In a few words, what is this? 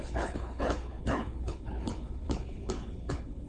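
dog tail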